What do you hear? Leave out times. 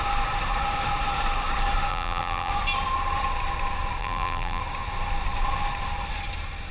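Motorcycle riding at a steady pace with wind rumble on the microphone. A steady high whine runs underneath.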